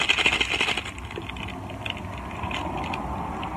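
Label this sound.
seasoning packet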